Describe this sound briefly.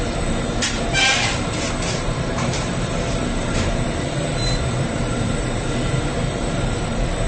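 Bakery flatbread machine running, its conveyor belt carrying the dough sheet under a roller and star-wheel docker: a steady mechanical rumble with a thin high whine and a few sharp clicks.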